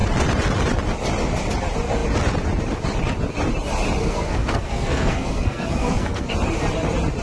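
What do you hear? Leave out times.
Wind rushing over the microphone at the open window of a moving EMU suburban electric train, over the train's steady running noise on the track. A wavering high-pitched whine comes and goes through it, with an occasional knock.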